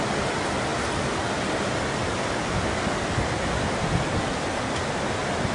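River rapids rushing: a steady, even roar of moving water.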